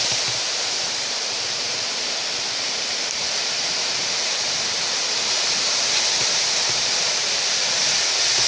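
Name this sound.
ocean waves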